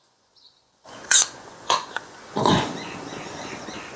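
Aluminium beer can opened about a second in, a short crack and hiss followed by a sharp click, then the beer poured fast from the can into a glass, a steady faint pouring with the head foaming up.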